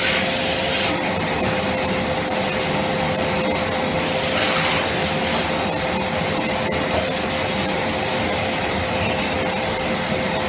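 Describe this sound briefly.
Vacuum cleaner motor running steadily with a constant whine, with a few brief knocks of the nozzle or hose along the way.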